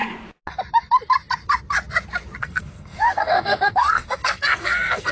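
A young child laughing hard: a run of quick short laughs, about five a second, then long high-pitched squealing laughs.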